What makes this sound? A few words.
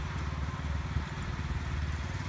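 lawn tractor engine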